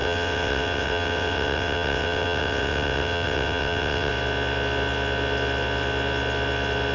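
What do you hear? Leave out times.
Mini benchtop centrifuge running at constant speed mid-spin with tubes of blood: a steady motor hum with a steady high whine over it. A few brief faint clicks come and go.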